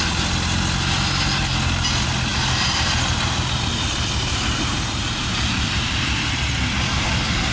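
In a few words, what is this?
truck engine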